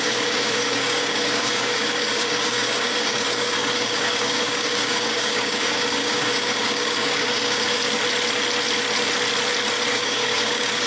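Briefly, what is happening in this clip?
Clausing metal lathe running steadily at 360 RPM while a pinch-type knurling tool rolls a medium diamond knurl into the spinning rod under power feed. It is a loud, even machine hum with a steady whine whose pitch does not change.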